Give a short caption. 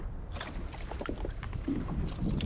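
Wind buffeting the microphone over water lapping at a pedal kayak's hull, a steady low rumble.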